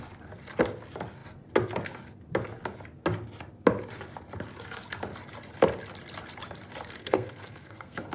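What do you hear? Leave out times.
Metal spoon stirring a thin, milky liquid in a large plastic bowl: the liquid sloshes, and the spoon clicks irregularly against the bowl.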